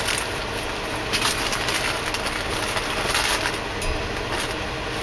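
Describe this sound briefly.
Plastic wrapping crinkling and rustling as a parcel is unwrapped by hand.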